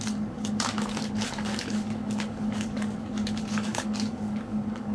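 Light, intermittent crinkling and rustling of thin plastic as a trading card is slid into a plastic penny sleeve, over a steady low hum.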